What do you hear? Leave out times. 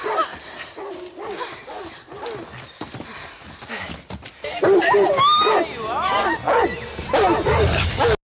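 TV drama soundtrack.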